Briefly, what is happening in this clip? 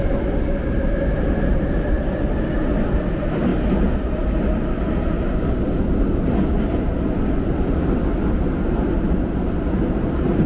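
Metro train's traction motors whining as the train accelerates, heard from inside the passenger car.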